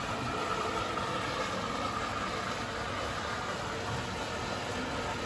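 Electric blender running steadily with a faint whine, blending a fresh fruit shake.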